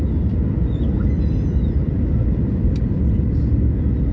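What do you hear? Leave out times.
Steady low rumble inside an airliner cabin on approach to land: jet engine and airflow noise heard from a window seat over the wing.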